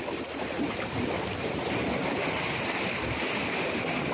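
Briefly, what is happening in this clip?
Wind buffeting the microphone over the wash of sea against rocks.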